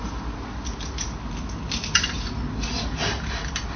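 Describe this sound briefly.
Light metallic clicks and clinks of a small chrome door-lock part being turned over and worked in the hands, scattered irregularly.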